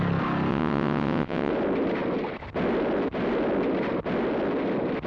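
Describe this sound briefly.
Motorcycle and jeep engines revving in a chase, their pitch rising and falling over a noisy rush.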